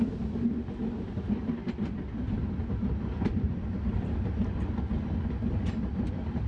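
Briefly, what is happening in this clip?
Metre-gauge train running along the track, heard from the rear cab: a steady rumble of wheels on rail with scattered clicks from rail joints.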